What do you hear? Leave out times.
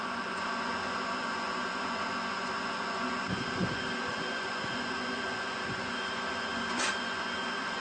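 Metal lathe running with a steady motor whine of several tones.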